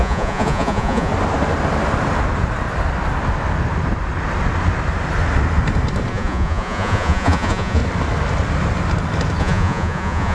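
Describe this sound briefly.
Queensland Rail Tilt Train approaching over steady rumbling running noise.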